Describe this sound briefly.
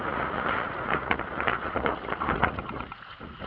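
Wind buffeting the microphone, with water lapping against the boat's hull.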